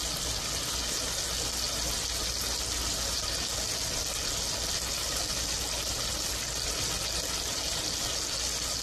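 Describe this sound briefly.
Chopped onion, scallion and tomato sizzling steadily in hot oil in a pot.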